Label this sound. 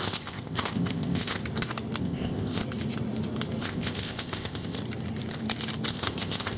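card pack wrapper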